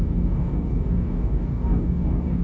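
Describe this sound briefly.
Steady low rumble of a car ferry's engines and hull vibration under way, heard inside a passenger cabin, with a low hum that throbs slowly.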